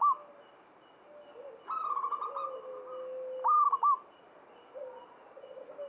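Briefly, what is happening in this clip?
Zebra dove (perkutut) cooing.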